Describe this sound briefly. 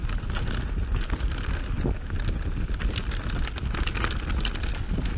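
Mountain bike descending a rough dirt singletrack: tyres crunching over dirt and roots, with constant chain and frame rattle and many small knocks. Wind rushes over the camera microphone, giving a steady low buffeting under it all.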